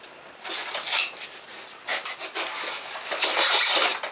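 Rubbing and scraping of a model plane's fuselage against its moulded polystyrene packaging insert as it is pulled out. There are short scrapes about a second in and a louder, longer scrape near the end.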